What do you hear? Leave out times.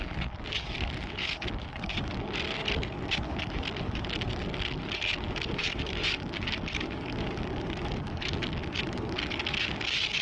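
Wind buffeting the microphone of a camera on a moving bicycle, over a steady rumble of tyres on asphalt, with frequent irregular crackles and clicks.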